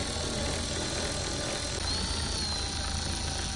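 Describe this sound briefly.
Milwaukee M12 cordless right-angle ratchet running steadily, spinning a socket on a bolt.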